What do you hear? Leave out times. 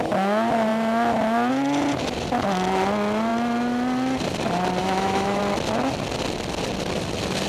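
Drift car engines revving hard, their pitch climbing and falling off again and again as the throttle is worked, with tire squeal from cars sliding sideways.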